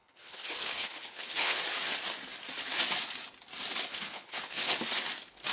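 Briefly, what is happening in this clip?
Thin plastic wrapping bag crinkling and rustling in irregular bursts as a boxed figure is handled and slid out of it.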